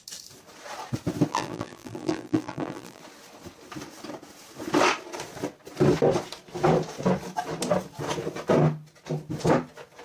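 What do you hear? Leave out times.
Screws being taken out of a CRT television's plastic rear casing with a screwdriver, with scattered clicks and taps of the tool, screws and plastic.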